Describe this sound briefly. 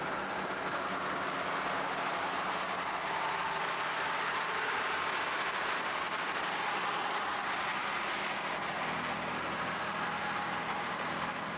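Car driving at highway speed, heard from inside the cabin: steady engine and road noise, with the engine note shifting a couple of times.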